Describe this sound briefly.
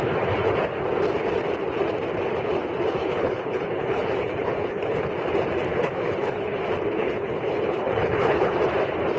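Brisbane CityCat catamaran ferry under way.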